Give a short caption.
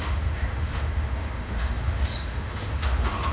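Small metal clicks and taps from the brass parts of a skeleton clock, unevenly spaced, as the eccentric clamps on its frame are worked loose by hand, with a couple of brief high pings. A steady low hum runs underneath.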